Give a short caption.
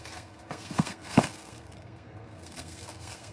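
Small clicks, taps and scraping of repair tools and parts being handled on a phone.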